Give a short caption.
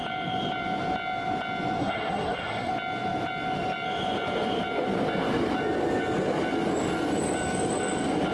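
Japanese level-crossing warning bell ringing steadily.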